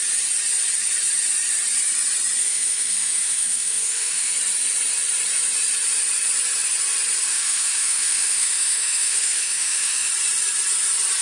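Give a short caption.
CNC engraving and milling machine with an automatic tool changer: a few sharp clicks and clunks as it swaps tools at the rack.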